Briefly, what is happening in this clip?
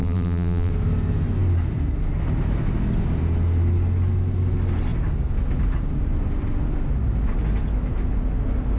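Bus driving, heard from the driver's position: a steady low engine and road rumble.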